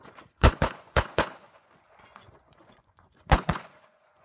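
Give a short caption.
Pistol shots in quick strings as a shooter works through a practical-shooting stage.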